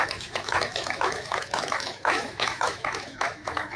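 A small audience clapping: scattered applause dying away near the end.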